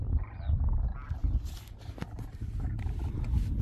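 A flock of demoiselle cranes calling, with short pitched calls early on over a steady low rumble, and a single sharp click about two seconds in.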